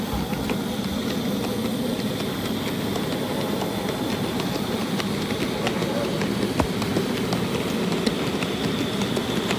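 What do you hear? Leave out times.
Model train running along its track: a steady whirring rattle of the small wheels and motor, with frequent tiny clicks, growing slightly louder as it goes.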